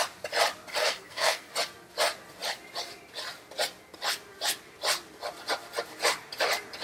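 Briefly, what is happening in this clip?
Yuppie Puppy grooming brush scrubbing through a standard poodle's wet, shampoo-lathered curly coat.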